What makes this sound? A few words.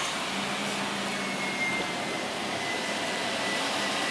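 car engine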